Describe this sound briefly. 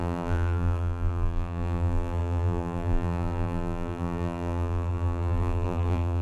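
Motorcycle running steadily while being ridden, a loud, continuous rumble with a heavy low end.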